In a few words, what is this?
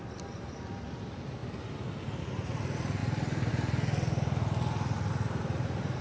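vehicle engine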